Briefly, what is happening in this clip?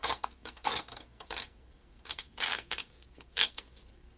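Duct tape being pulled off the roll and pressed down along the edge of a foil-covered glass plate: a run of short crackles and clicks, with several longer ripping pulls of tape.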